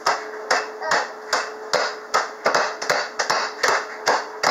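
Wooden rolling pin repeatedly striking a zip-top bag of pretzel sticks on a kitchen countertop, crushing the pretzels: quick, uneven thumps, about two to three a second.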